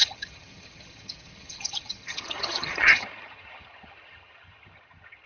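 A European otter splashing in the water as it slips off a log, the splashing building to its loudest about three seconds in, then cutting off suddenly. After that there are only faint sounds from the river with ducks on it.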